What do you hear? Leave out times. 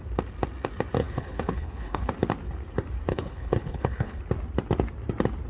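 Fireworks display.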